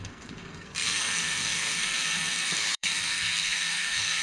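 Trek Marlin 5's rear freewheel ratcheting as the drivetrain is turned over, its clicks running together into a steady high buzz that starts suddenly about a second in.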